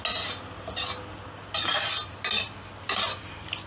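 Metal spoon stirring a saucy stir-fry of peppers and onions in a stainless steel pot, scraping against the pot in a series of short strokes, with a pause about a second in. A faint sizzle of frying runs underneath.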